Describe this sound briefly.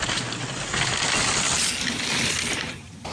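Downhill mountain bikes coming down a dirt trail.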